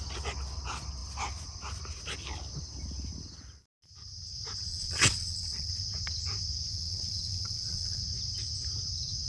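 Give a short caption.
Rottweiler sniffing through grass.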